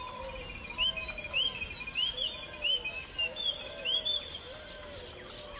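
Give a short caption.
Countryside ambience: several birds chirping and whistling over a steady, high insect trill.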